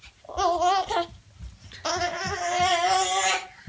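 A toddler girl singing a wordless, wavering chant in two phrases, the second longer and held near one pitch, with a few soft low thumps from her dancing feet.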